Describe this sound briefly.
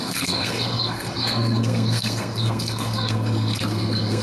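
Small birds chirping over and over in the background.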